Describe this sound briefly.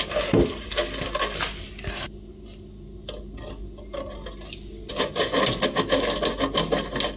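Crinkling, rubbing and light clinks of baking paper being pressed into a metal springform cake pan.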